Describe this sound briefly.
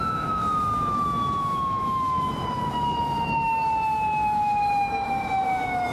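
Japanese police motorcycle siren switched on.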